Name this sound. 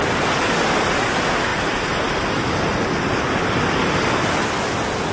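ocean waves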